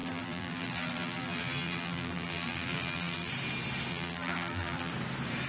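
Motor vehicle running steadily: a constant low engine drone under loud, even road and wind noise.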